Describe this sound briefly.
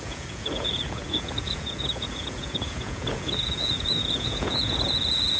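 Wind buffeting the microphone and water rushing past a boat under way.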